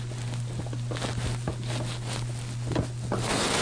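Light clicks and knocks of small makeup items being handled close to a phone's microphone, over a faint steady hum. Near the end comes a short, loud rushing hiss.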